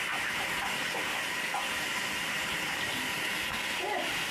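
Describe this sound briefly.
Tap water running steadily into a bathroom vessel sink over hands being scrubbed, with small splashes.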